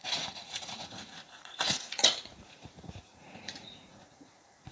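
A cleaning prep-pad sachet being torn open and the wipe pulled out and unfolded: faint crinkling of the wrapper and wipe, with two louder rustles about two seconds in.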